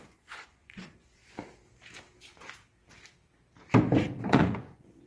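Footsteps and light knocks as someone walks alongside a plastic pedal boat and handles it: a string of faint, irregular ticks, then a louder noise lasting about a second near the end.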